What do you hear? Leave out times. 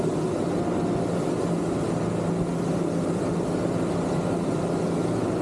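Twin Yamaha 250 outboard motors on a Kingfisher 3025 GFX boat running under way, holding one steady pitch over an even rush of noise.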